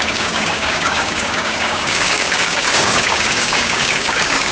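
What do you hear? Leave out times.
Tap water running and splashing steadily.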